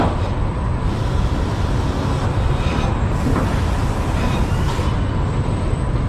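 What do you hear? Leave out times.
Car-factory body-shop machinery: a steady low rumble with a faint constant tone, broken by short hisses of compressed air and scattered clicks and clanks.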